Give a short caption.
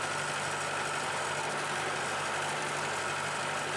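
Tractor engine running steadily at low revs, close by, with no change in speed.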